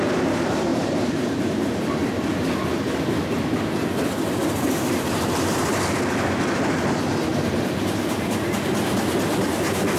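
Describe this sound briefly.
Coal hopper cars of a freight train rolling past at close range: a steady rumble of wheels on rail with rapid, continuous clicking.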